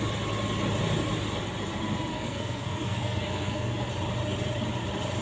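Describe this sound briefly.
Motorcycle engine of a tricycle running steadily, heard from inside its sidecar, over a steady wash of rain and wet-road noise.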